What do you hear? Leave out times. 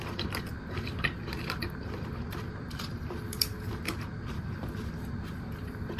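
Close-up eating sounds of someone eating loin cutlet curry: chewing with scattered small crunches and mouth clicks.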